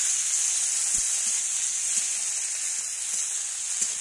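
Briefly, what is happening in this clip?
Onion, dried red chillies and tomato slices sizzling in hot oil in a karai.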